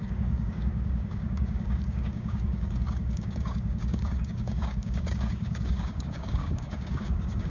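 Hoofbeats of a ridden Thoroughbred horse moving over a sand arena, a run of irregular soft thuds, over a steady low rumble.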